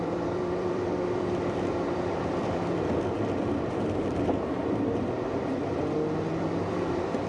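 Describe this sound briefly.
Car engine and road noise heard from inside the moving car.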